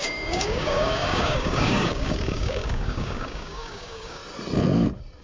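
Sur Ron Ultra Bee electric dirt bike pulling away on a dirt trail: the electric motor whines, wavering up and down in pitch, over a rush of tyre, dirt and wind noise. A loud low surge comes near the end, and the sound cuts off sharply about four and a half seconds in.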